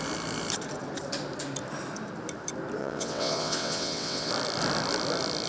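Engine assembly hall ambience: a steady background hum with scattered light metallic clicks, and a high steady hiss that stops about a second in and returns past halfway.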